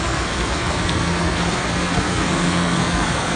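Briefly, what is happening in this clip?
Heavy rain pouring steadily onto a flooded street, a constant hiss.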